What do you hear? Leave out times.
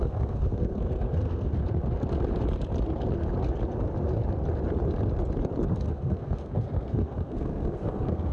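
Steady loud rumble and rattle of a LEGO train rolling along plastic track, heard from a camera riding on the train, with faint clicks scattered through it.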